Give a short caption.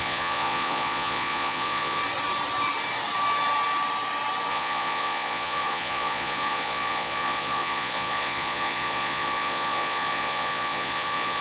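A compact Conair hair dryer is plugged in with a couple of clicks.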